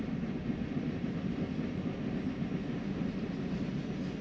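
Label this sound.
soldiers cheering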